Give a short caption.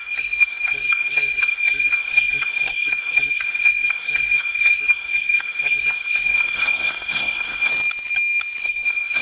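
NOAA 19 weather satellite's APT image signal received by an RTL-SDR on 137.1 MHz.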